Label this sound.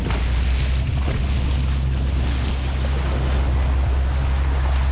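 boat engine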